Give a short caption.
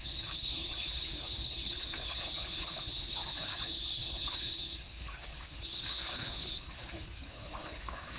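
Steady chorus of insects: a high, continuous shrill with fast, even pulses.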